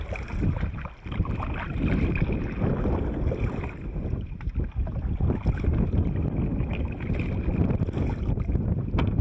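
Wind buffeting the microphone in gusts, with choppy water lapping against a kayak's hull.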